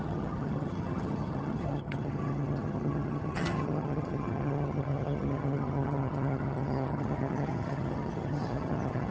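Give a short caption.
Steady outdoor street noise.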